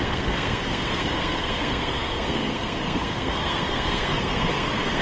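Sea surf washing in over sand and around shoreline rocks: a steady rush of breaking waves.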